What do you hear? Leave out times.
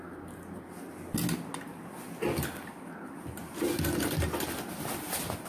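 Sewing machine stitching a sleeve seam in two runs.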